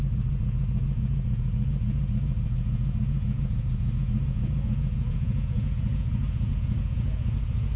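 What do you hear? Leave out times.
565-cubic-inch big-block Chevrolet V8 idling steadily, a loud, deep pulsing run that holds even throughout.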